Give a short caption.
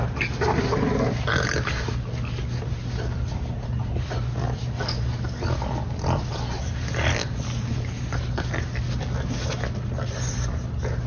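French bulldog puppies play-fighting.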